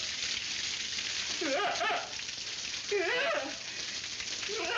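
Water spraying from leaking plumbing pipes in a steady hiss, broken a few times by a man's short, wavering yelps.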